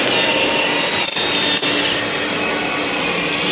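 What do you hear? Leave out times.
Radio-controlled model Cat road roller's electric drive and gears whirring in a steady hum, with a few sharp clicks scattered through.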